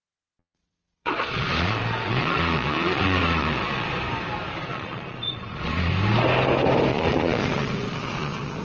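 A vehicle engine revving, starting suddenly about a second in, its pitch rising and falling several times, with a louder burst of noise around the middle before it settles and fades out.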